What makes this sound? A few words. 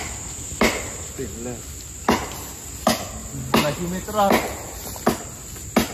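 chopping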